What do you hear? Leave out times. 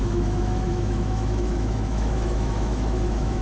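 Farm tractor engine running steadily under load, driving a stalk shredder through sunflower stalks, with a steady whine above the engine's drone.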